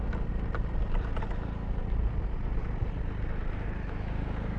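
Motorcycle engine running steadily while riding, under a steady rush of noise.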